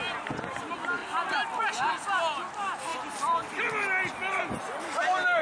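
Several voices calling and shouting across a rugby pitch, overlapping one another, with louder shouts near the end.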